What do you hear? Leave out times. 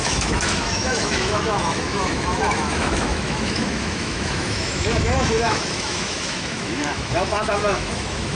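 Busy city street ambience.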